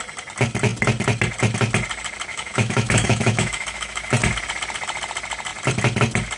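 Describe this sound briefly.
Miniature Baker Monitor ball-top hit-and-miss petrol engine firing unevenly.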